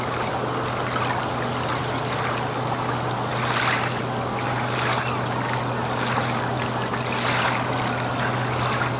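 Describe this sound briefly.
Small waves lapping and trickling against the lakeshore, with scattered little splashes.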